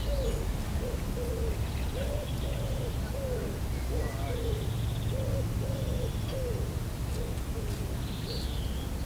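Wind blowing against a louvered wall vent, a steady low rumble. Over it comes a repeated mid-pitched tone that rises and falls, about twice a second.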